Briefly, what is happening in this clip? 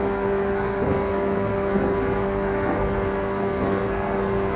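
JR 115-series electric train running at a steady speed, heard from inside its motor car KuMoHa 115-320. A steady whine of constant pitch sits over the rumble of the wheels on the rail.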